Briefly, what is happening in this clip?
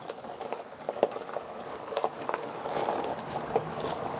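Gravel crunching under the tyres of a hand-pushed dune buggy and under the footsteps of the person pushing it, with many small crunches and clicks, growing louder as it rolls out across the driveway.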